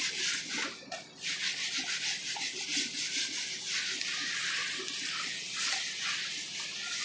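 Whiteboard eraser scrubbing marker writing off a whiteboard, rubbed back and forth in quick strokes, with a short break about one and a half seconds in.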